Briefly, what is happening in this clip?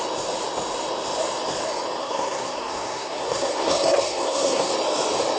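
Electric heat gun blowing steadily with a constant hum while softened paint is scraped off an old wood window sash, the scraping coming and going as stretches of rasping hiss.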